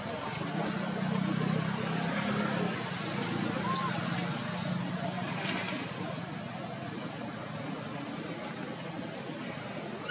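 Steady outdoor background noise with the low hum of distant motor traffic, strongest in the first half. Three brief high chirps come about two and a half to four seconds in.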